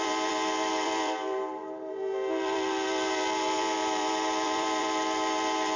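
Recorded diesel locomotive air horn sounding long blasts, one running into the next, held as a steady chord of several notes. This is the default grade-crossing horn sound from an MTH Proto-Sound locomotive's sound file, played back through a computer.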